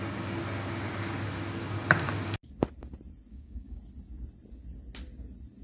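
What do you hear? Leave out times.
A steady machine hum with a low drone.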